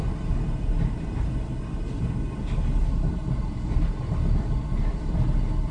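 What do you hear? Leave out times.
Windmill grinding grain: the millstones and wooden gearing run with a steady, dense low rumble while meal pours from the chute into a sack.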